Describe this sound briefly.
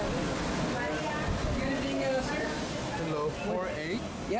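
Passengers chattering while boarding a Boeing 767 through the jet bridge.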